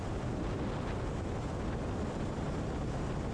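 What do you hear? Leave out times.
Wind noise on the microphone from riding a Zero electric motorcycle at highway speed: a loud, steady rush with no engine note.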